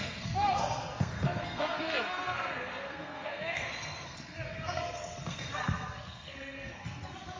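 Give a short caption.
Indoor volleyball rally: the ball being hit again and again over the net, with players and spectators calling and shouting, echoing in a large gym.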